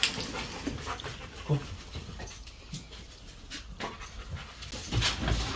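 Police drug-detection dog panting in quick, irregular breaths as it searches, with scattered short knocks and rustling of things being moved around it.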